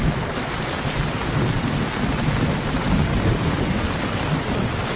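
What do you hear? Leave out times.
Steady rain falling and splashing on a wet street.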